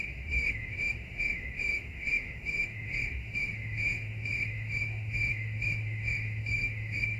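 An insect, typical of a cricket, chirping steadily at about two chirps a second over a low steady hum.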